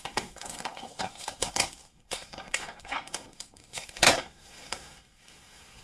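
Clear adhesive tape being peeled off the cases of two UPS batteries, giving a fast run of short crackling rips. There is one loud knock about three and a half seconds in.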